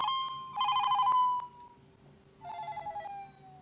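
Phone ringing with an incoming FaceTime call: a warbling two-tone ring sounds twice in quick succession, then twice more, quieter and lower in pitch, each ring sliding down in pitch as it fades.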